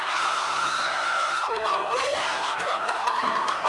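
A group of people laughing and shrieking at once, many high voices overlapping in a steady loud din.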